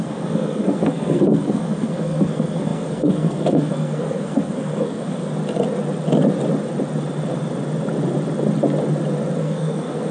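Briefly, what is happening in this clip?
Scattered knocks and rustles of gear being handled in a kayak, over a steady low background noise.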